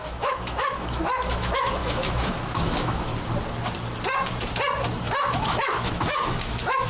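A series of short barks or yips, about two a second, in two runs with a pause of a second or two between them, over a steady low hum.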